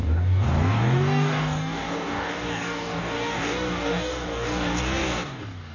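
A vehicle engine revving up hard and running at high revs for about four seconds, then letting off near the end.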